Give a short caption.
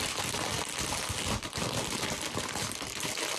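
Diamond-painting canvas, its paper cover and plastic drill bags being handled: continuous crinkling and rustling made of many small crackles.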